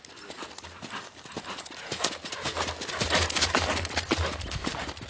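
Hoofbeats of a ridden Pura Raza Española (Andalusian) stallion on a sand arena, growing louder as the horse passes close by about two and a half seconds in.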